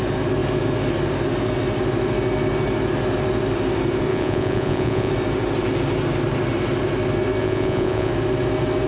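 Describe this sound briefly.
John Deere 5085M tractor's four-cylinder diesel engine running steadily.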